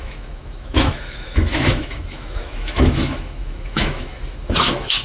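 A scattering of sharp clacks and knocks from a consumer unit being handled as the power is switched back on, the loudest few coming close together near the end.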